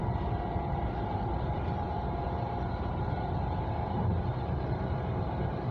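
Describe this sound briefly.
Copenhagen Metro train running on surface track, heard from inside the car.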